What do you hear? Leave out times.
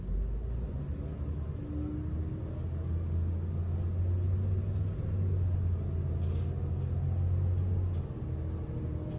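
Interior sound of a 2005 New Flyer C40LF transit bus running on its Cummins Westport C Gas Plus natural-gas engine through an Allison B400R automatic transmission. There is a steady low rumble, and the engine rises in pitch several times as the bus accelerates.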